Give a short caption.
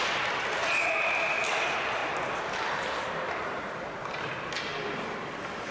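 Ice hockey rink noise: a steady arena and crowd murmur with a few sharp knocks of sticks and puck.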